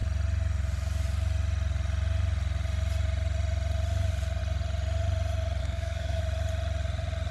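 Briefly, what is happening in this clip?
Can-Am Spyder F3-T's three-cylinder engine idling steadily, with faint crunching of dry leaves underfoot.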